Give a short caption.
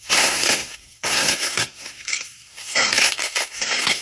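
Dry floral foam being crushed and crumbled by hand: crisp, powdery crunching and crackling, one squeeze after another with short pauses between.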